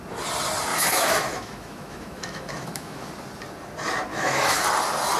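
Pen scratching along a pine board, tracing the outline of a sword blade, in two drawn-out strokes about a second and two seconds long, with a few faint ticks between them.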